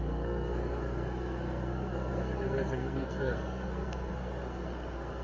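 Citroën 2CV AZAM6's air-cooled flat-twin engine running steadily, heard from inside the cabin as a low drone.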